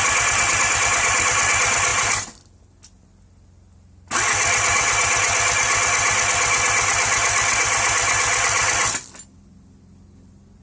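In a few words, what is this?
starter motor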